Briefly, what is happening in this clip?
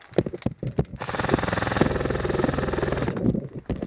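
Airsoft rifle firing on full auto.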